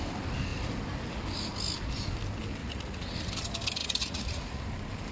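Steady low wind rumble on the microphone of a moving bicycle, over city street ambience, with a short burst of rapid high ticking a little past halfway.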